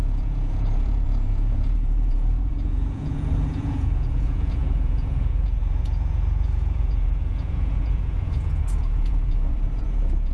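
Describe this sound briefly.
Semi truck's diesel engine idling with a steady low rumble, heard from inside the cab.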